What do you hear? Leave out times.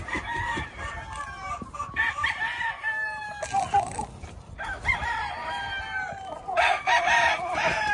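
Gamecock roosters crowing one after another and over each other, with clucking between the crows.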